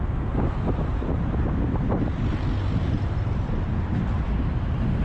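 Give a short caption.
Steady wind noise buffeting the microphone of a camera riding along on a bicycle, a constant low rumble.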